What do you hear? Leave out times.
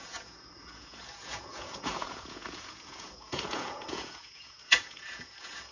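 Scattered light knocks and taps of framing work.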